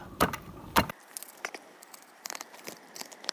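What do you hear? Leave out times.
Heavy knife chopping through a raw whole chicken on a board.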